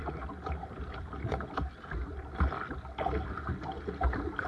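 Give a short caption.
Water splashing and lapping around a sea kayak under way, with irregular short splashes and knocks from the paddle strokes.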